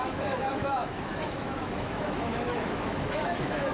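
Background voices talking over a steady, noisy din, with no clear words.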